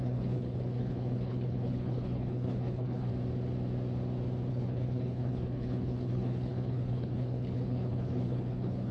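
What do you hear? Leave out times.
Beechcraft Bonanza's single piston engine and propeller droning steadily in cruise: an even, low hum made of several fixed tones that does not change.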